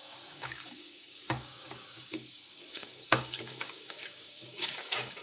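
Scattered small clicks and rustles of hands handling a surprise egg's yellow plastic toy capsule and foil wrappers, with the sharpest click about three seconds in.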